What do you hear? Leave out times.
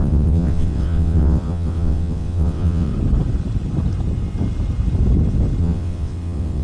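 A light breeze buffeting the camera microphone: a low, gusty rumble that keeps rising and falling.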